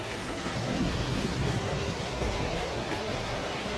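Glacier-fed river rapids rushing over rocks: a loud, steady rush of white water with no break.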